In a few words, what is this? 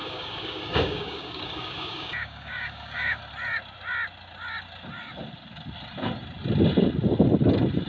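tractor engine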